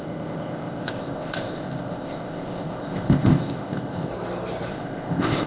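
Handling noise of a plastic handheld microphone and its cables on a cardboard box: a sharp click, then a knock about halfway through as the microphone is set down on the cardboard, then a brief rustle as a coiled cable is picked up.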